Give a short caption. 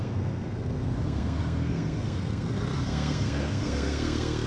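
Quad (ATV) engine running hard during off-road riding, its revs rising and falling.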